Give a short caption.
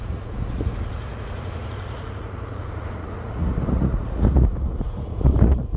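Diesel engine of a Class 43 HST power car running steadily with a constant low hum as the train passes.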